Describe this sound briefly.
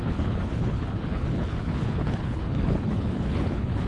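Steady wind rush on the microphone mixed with the tyre and road noise of a car driving along a street, heaviest in the low end and unchanging throughout.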